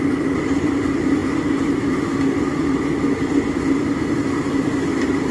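Steady roar of the stoves heating large kadhais of boiling milk for rabri, with a constant low hum and a thin high tone running through it.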